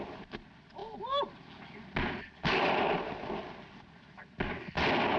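Rifle shots: two loud bangs with an echoing tail, about two and a half and four and a half seconds in, each just after a sharp click, and the fading tail of an earlier shot at the start.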